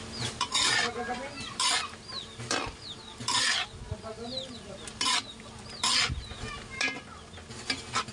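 Spatula stirring squid and bell pepper in a metal wok: about ten uneven scraping strokes against the pan, with sizzling from the hot sauce between them.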